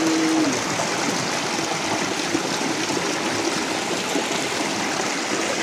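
Shallow, muddy stream rushing steadily over rocks below a small cascade.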